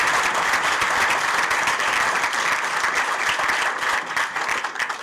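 Audience applauding, many hands clapping; the applause thins to a few separate claps and dies away near the end.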